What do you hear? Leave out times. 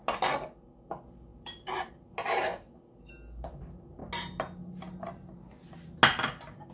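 Kitchen knife slicing soft fruit on a plastic cutting board: a string of sharp, irregular taps as the blade strikes the board, closer together in the first part and more scattered later, over a faint steady hum.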